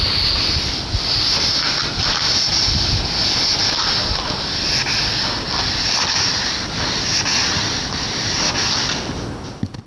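Hand sanding of a boat's fibreglass gunwale with wet-and-dry sandpaper on a sanding block: a steady hissing rub of paper over the gel coat in uneven back-and-forth strokes. It fades and stops abruptly near the end.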